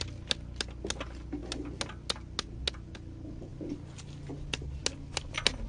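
Wooden stick beating the skin of a halved pomegranate held over a metal basin to knock the seeds out: a quick, uneven run of sharp knocks, about three a second.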